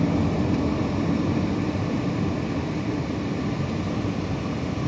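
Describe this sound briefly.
Steady road and engine noise of a car driving at a constant pace, heard from inside the cabin.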